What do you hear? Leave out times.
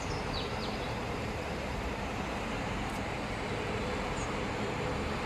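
Steady outdoor street ambience with road traffic running past, under a low engine hum and a few faint high chirps.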